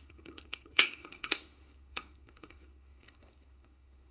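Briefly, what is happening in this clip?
Hard plastic model-kit parts being handled and fitted together: scattered clicks and clacks.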